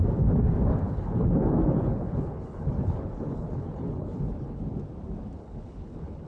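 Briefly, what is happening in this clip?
Summer thunderstorm.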